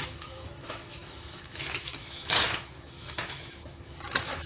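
Shredded lettuce being dropped by hand onto a plate of broken crunchy taco shells: about five short, dry, crackling rustles, the loudest about two and a half seconds in.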